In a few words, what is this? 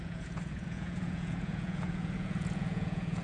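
motorcycle engine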